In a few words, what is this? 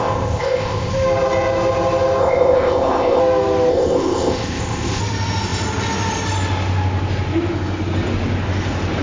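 freight train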